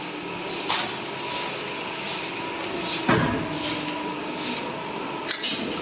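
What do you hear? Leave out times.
Steady workshop machinery noise with four sharp knocks of stainless steel sheet being handled at a press brake.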